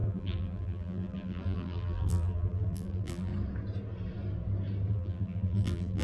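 A steady low hum, with a few sharp clicks and knocks from the knife and the fish on a tile floor: a couple in the middle as the knife is picked up, and two more near the end as it cuts in behind the golden pomfret's head.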